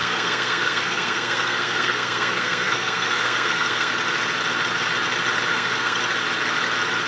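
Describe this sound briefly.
Metal lathe running steadily with a parting blade feeding into a spinning half-inch bar to part off a small model-engine piston. The sound is an even machine hum with a steady high tone.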